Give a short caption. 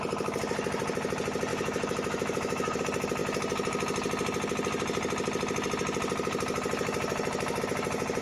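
Engine driving a sugarcane crusher, running steadily with a fast even beat.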